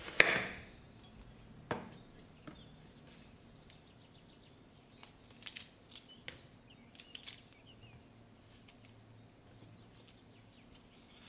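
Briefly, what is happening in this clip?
Chef's knife cutting through a white onion on a wooden cutting board.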